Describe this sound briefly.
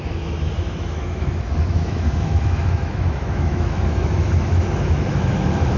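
Electric street tram passing along its tracks.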